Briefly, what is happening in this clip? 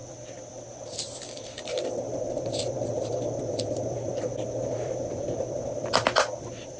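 Small handling noises from plastic containers and craft decorations over a glass dish of slime: scattered sharp clicks and taps, a short rustle, and two quick double clicks.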